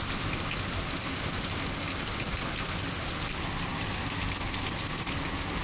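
Heavy rain falling steadily in a downpour, with many separate drop hits ticking close by over the even rush of the rain.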